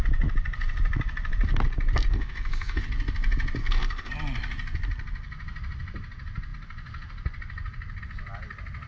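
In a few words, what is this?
boat engine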